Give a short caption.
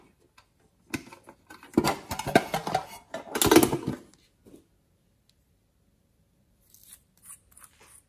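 Close-up handling noises of small hard objects.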